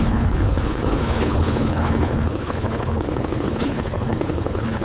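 Tank heard from its own turret roof: a fast, continuous rattle over a steady low drone, with a few sharp cracks.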